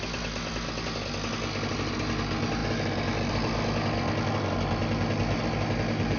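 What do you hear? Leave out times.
Small two-stroke Ryobi string-trimmer engine running at high speed with a steady buzz, driving the propeller of a motorized inner tube.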